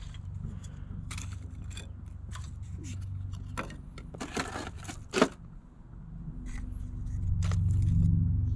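Thin wooden kindling sticks clattering and scraping against each other and the metal fire pit as they are stacked by hand over lit firelighters: a run of light knocks, the sharpest about five seconds in. A low rumble swells near the end.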